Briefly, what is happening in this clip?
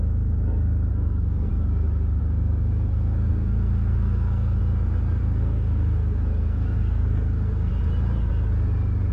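ATV engine running steadily while riding, a deep, even rumble with no revving or stops.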